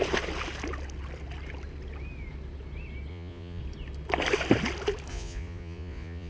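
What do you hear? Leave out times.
A hooked zander (pikeperch) thrashing at the water surface.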